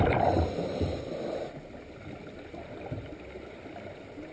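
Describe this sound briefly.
Scuba regulator exhaust bubbles from the diver holding the camera, heard underwater.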